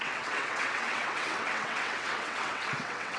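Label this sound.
applause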